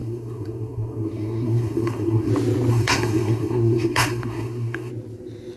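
Plastic Blu-ray case being handled and snapped shut: two sharp clicks about a second apart near the middle, with lighter handling ticks, over a steady low hum that fades toward the end.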